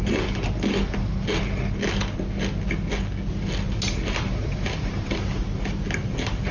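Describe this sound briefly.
Chewing and crunching on flour-battered, deep-fried baby swimming crabs, with irregular crisp crunches.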